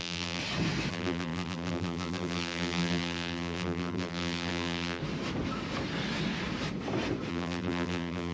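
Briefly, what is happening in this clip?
Glover steam logging locomotive under way.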